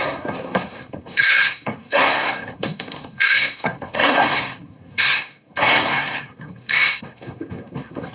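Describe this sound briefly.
Dog drinking water from a bowl on the floor: irregular sloshing and lapping noises, with the bowl clinking.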